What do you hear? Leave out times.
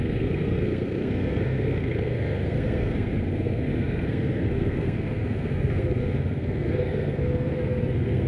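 Yamaha Grizzly 700 ATV's engine running steadily while riding along the trail, a constant low rumble.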